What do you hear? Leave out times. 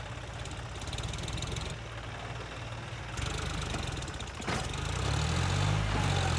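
Diesel engine of a JCB 3DX backhoe loader running steadily at a constant pitch.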